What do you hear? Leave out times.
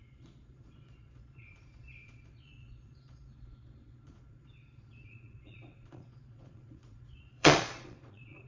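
Rivet gun setting a pop rivet through the hood latch striker.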